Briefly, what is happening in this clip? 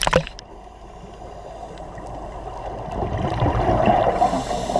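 Seawater sloshing and gurgling around a camera at the sea surface.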